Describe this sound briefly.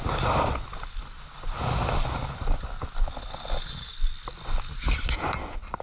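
Uneven low rumble of wind and handling noise on a body-worn camera microphone.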